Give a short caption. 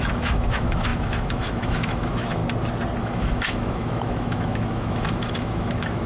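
Ratchet wrench clicking as a ring terminal is tightened onto a battery post.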